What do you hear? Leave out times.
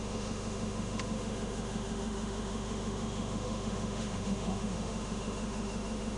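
Car engine idling steadily, heard from inside the cabin as an even low hum.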